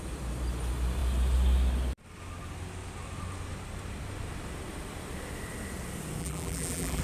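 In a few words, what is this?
truck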